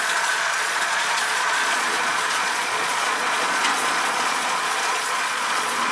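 Steady mechanical whirring of road bikes spinning on stationary trainers: drivetrains and trainer rollers running with a faint ratcheting edge. A low hum joins about six seconds in.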